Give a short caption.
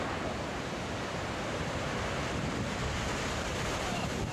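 Heavy Pacific surf breaking on a rocky shore: a steady, dense rush of breaking waves and churning whitewater.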